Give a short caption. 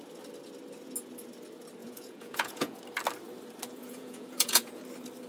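A handful of sharp metallic clinks and clicks of hand tools against engine parts, some in quick pairs, over a steady low hum.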